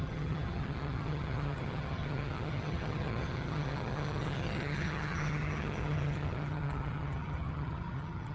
Tianxiang Rd., Taipei City - Small streets
walking in the Tianxiang Rd.Traffic Sound, Binaural recordings, Zoom H4n+ Soundman OKM II